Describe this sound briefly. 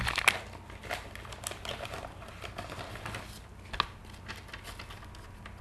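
Crinkling and rustling of plastic card holders and packaging being handled, with scattered sharp clicks.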